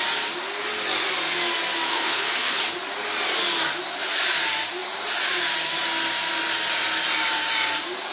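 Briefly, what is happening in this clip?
Handheld electric rotary sander with a disc pad sanding wood: a steady gritty hiss over a motor whine whose pitch dips and recovers again and again as the disc is pressed into the surface.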